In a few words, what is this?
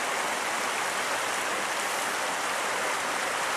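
river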